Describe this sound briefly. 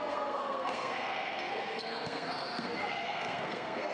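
Basketball game sounds: a ball bouncing on the court amid players' voices and chatter.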